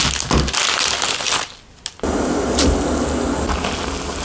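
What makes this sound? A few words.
water tap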